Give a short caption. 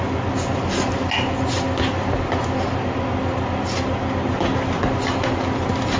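Two small dogs scuffling in play on a leather ottoman: scattered scratches and rubs of paws and claws on leather.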